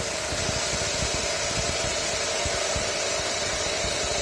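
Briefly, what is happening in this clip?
Husqvarna corded electric power cutter's diamond blade running steadily as it grinds a groove through a concrete floor, with a constant high whine.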